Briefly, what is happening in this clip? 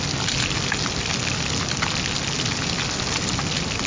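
Breaded walleye fillets frying in hot oil in a skillet.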